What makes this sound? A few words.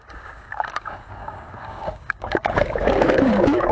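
dog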